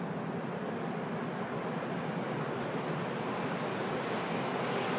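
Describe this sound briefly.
Rubber-tyred Montreal metro train approaching through the tunnel and pulling into the station.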